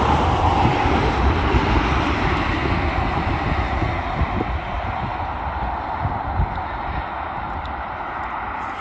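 Road traffic on a multi-lane highway: a steady hiss of tyres and engines from passing cars, loudest at first and fading away over the following seconds, with low wind rumble on the microphone.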